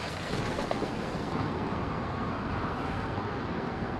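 Steady rush of flowing river water, with wind buffeting the microphone.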